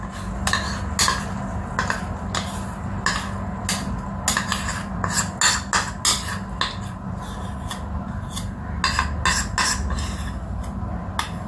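Metal spoon scraping and clinking against a small bowl and saucepan as thick honey is spooned out: irregular sharp clinks and scrapes, several to a second at times.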